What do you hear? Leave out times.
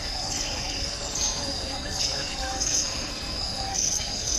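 Steady high-pitched insect chorus with a regular pulsing chirp.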